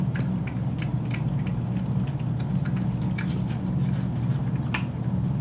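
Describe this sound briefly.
A cat chewing, with small irregular clicks of its teeth, over a steady low hum.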